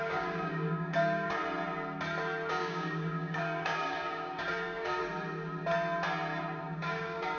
poffabro - dietro al campanile mezzogiorno
campane di poffabro con la pioggia a ottobre (ROMANSOUND) edirol
Frisanco Pordenone, Italy